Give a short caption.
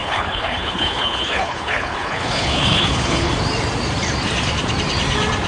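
Outdoor ambience.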